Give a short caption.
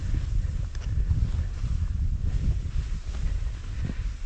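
Skiing downhill through powder: skis hissing over the snow while a loud low rumble of wind buffets the microphone at speed.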